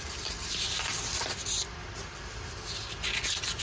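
Paper pages of a spiral-bound planner being handled and turned, a few short brushes and rustles, with longer page-turning rustles about one and a half seconds in and again near the end, over a steady low hum.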